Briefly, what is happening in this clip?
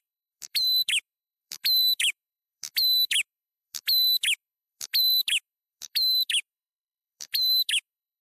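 Looped bird-trapping lure recording of a ciblek klawu (prenjak atas) calling.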